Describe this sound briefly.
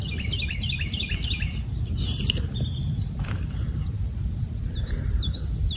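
Songbirds singing short, warbling phrases a few times over a steady low rumble.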